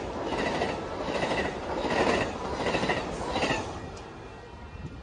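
Amtrak Pacific Surfliner passenger cars rolling past, with a rhythmic clicking about two to three times a second over a steady rumble. The sound fades away about four seconds in as the last car clears.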